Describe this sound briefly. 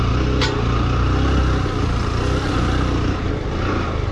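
Motorcycle engine running steadily as the bike is ridden along a rough off-road track.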